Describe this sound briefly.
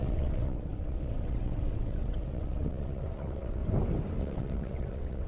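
Fishing boat's engine running steadily, a low rumble, with a few short knocks and rattles.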